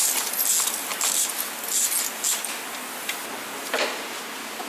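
Gloved hands rubbing and scraping on a truck's plastic engine cover, a run of short scratchy rustles, then one sharp plastic click about four seconds in as the cover comes free of its mounts.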